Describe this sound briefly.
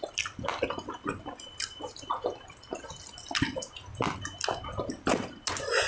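Close-up eating sounds of a man chewing a mouthful of rice by hand: irregular wet smacks and clicks of lips and mouth, with one louder sharp click late on.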